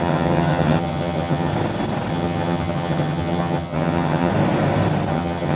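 Laser marking machine engraving plastic meter seals: a steady machine hum with a high-pitched whine that drops out about four seconds in and comes back about a second later.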